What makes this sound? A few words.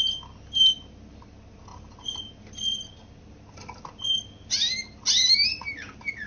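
finch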